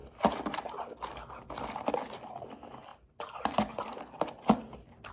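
Powdery, slushy ice crunching and crackling in two runs, with a short break about two and a half seconds in.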